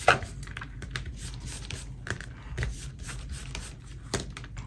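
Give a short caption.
Handling taps and light clicks on plastic and rubber.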